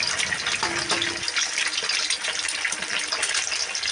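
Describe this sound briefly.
Eggs frying in hot oil in a kadai.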